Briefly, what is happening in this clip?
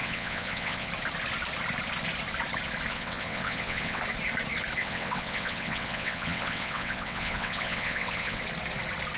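Steady splashing and trickling of water in a biofloc tank packed with magur catfish, with small scattered splashes throughout.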